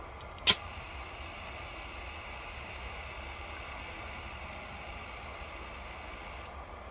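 A hand-held lighter clicks once, sharply, about half a second in, then gives a faint steady gas hiss while it is held lit, stopping shortly before the end.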